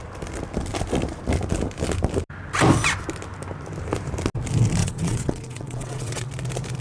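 Stiff woven lauhala (bacbac) matting rustling and crackling as it is pushed and worked into place against the ceiling, with a few sharp knocks. The loudest crackle comes about two and a half seconds in.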